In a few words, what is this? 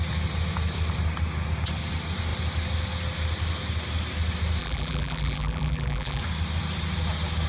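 concrete pump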